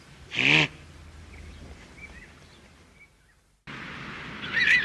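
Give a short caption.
Guanaco calls.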